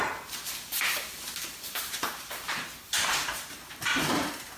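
Kitchen handling noises: a sharp knock at the start, then several softer knocks and clunks about a second apart as ingredient containers are moved and set down.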